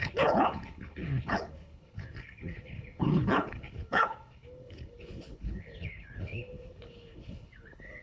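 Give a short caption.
Two dogs, a French bulldog and a Moscow watchdog × American Staffordshire terrier cross, at rough play with short barks.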